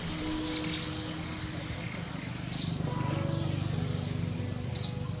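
A bird calling with short, sharp, high chirps, about five of them at uneven gaps, over a faint low hum that shifts in pitch.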